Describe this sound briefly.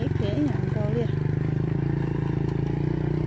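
Small motorcycle engine running steadily at low revs.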